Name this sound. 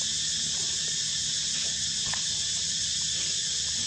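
insects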